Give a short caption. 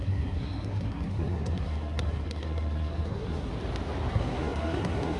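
Outdoor garden ambience.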